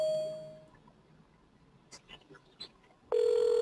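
Outgoing phone call through a computer softphone: a short fading tone as the call opens, a pause of near silence, then one steady ringback ring starting about three seconds in and cut short as the line is answered.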